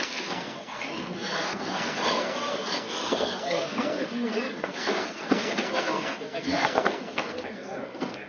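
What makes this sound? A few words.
RC truck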